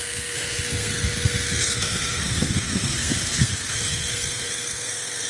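Chinook helicopter running: a steady rushing hiss with one constant whining tone and an uneven low rumble that swells about two and a half seconds in.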